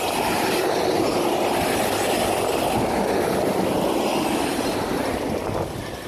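Cars driving past on the bridge roadway: tyre and engine noise that swells just after the start and fades near the end.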